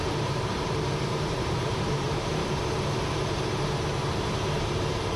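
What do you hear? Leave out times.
Steady drone of a Cessna P210 Silver Eagle's Rolls-Royce turboprop engine and propeller, heard inside the cockpit with the aircraft on the ground, with a few steady tones running through it.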